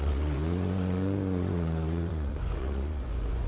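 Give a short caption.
Sporting trials car's engine running at steady low revs as the car climbs a grassy slope.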